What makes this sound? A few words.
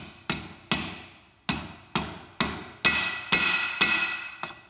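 anvil hammering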